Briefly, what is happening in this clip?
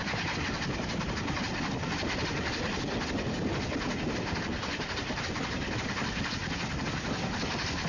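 Steam-hauled heritage train running along the line: a steady rumble and rail noise that keeps an even level throughout.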